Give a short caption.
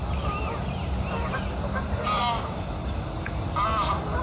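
Geese honking.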